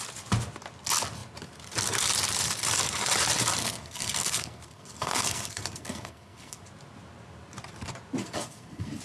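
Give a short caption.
Foil trading-card packs and the box's plastic wrap being torn open and crinkled by hand.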